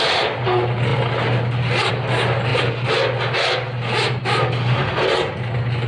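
Alkamac TL50 Mini electric drain-cleaning machine running with a steady motor hum, its spinning flexible cable scraping and rasping irregularly as it is fed into the pipe.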